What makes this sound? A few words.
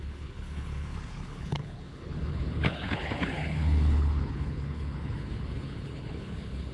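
road traffic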